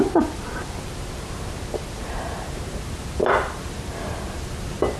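A few light knocks of kitchen utensils in a quiet room: one sharp click about three and a half seconds in and a fainter one near the end.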